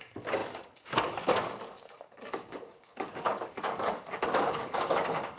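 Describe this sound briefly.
Rusted front-end body parts of an old truck being wrenched off by hand: a dense, loud run of crunching, scraping and clattering, with rusty pieces knocking and falling.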